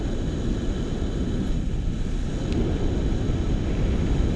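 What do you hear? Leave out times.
Wind on the microphone of a camera carried by a paraglider in flight: a loud, steady, low rumble of rushing air.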